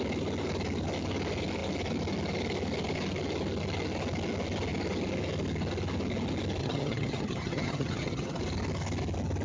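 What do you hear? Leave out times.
Single-engine light aircraft's engine and propeller droning steadily in flight, heard from inside the cockpit, with a constant hiss of air over the cabin.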